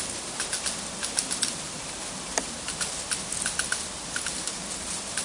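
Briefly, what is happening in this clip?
Japanese pygmy woodpecker pecking at a dry dead stem: an irregular run of light, quick taps, a few of them louder.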